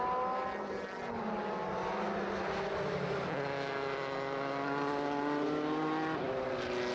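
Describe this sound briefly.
Engines of a pack of historic single-seater racing cars at full throttle, several engine notes overlapping, their revs climbing and dropping repeatedly as the cars accelerate past.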